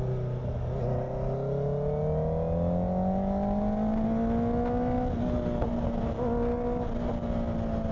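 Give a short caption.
Honda CBR sportbike's engine and exhaust heard from the saddle over wind noise, loud.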